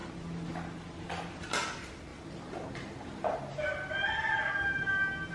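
A rooster crows once, a long drawn-out call beginning about three and a half seconds in. Before it come a few light knocks as a small plastic bottle is knocked across the tiled floor.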